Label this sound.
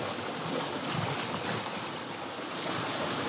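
ocean waves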